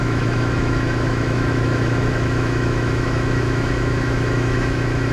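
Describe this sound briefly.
Honda CBF500 motorcycle's parallel-twin engine running steadily at cruising speed, with road and wind noise.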